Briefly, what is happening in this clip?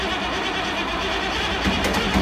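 Caterpillar 3406A inline-six diesel in a 1979 Peterbilt 359 being started after sitting ten years.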